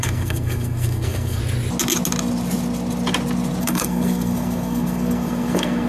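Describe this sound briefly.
Metal valve-cover bolts clinking: scattered light clicks and jingles as the bolts are handled and set into the holes of the valve cover. A steady low hum runs underneath.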